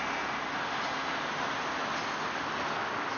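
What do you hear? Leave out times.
Steady noise of road traffic, cars and other motor vehicles driving past in a continuous hum of tyres and engines.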